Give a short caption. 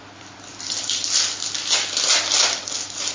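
Foil trading-card pack wrapper being torn open and crinkled.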